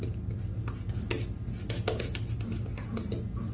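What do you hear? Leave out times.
Shaving brush working soap lather over the face and neck: a quiet, dense run of fine crackling clicks from the bristles and foam.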